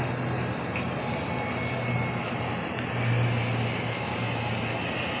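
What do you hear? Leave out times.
PIA ATR twin-turboprop taking off, its engines at takeoff power heard from afar as a steady drone with a low hum that swells and fades a few times.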